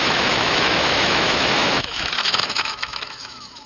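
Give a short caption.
Steady loud rush of air and ducted fans, heard from a camera mounted on a twin-engine RC jet in flight.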